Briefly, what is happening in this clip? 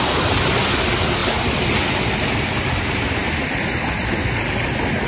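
Shallow stream water running steadily over a rocky bed, an even wash of water noise.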